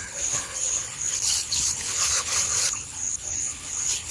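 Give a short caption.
A large kitchen knife sawing through the body and backbone of a king fish (anjal), cutting it into steaks on a wooden stump, with scraping strokes and a few sharp knocks of the blade on the wood.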